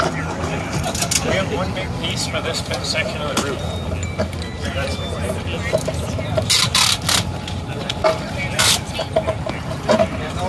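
Indistinct voices of people talking over a low steady hum, with a few short scrapes and one sharp click about eight seconds in.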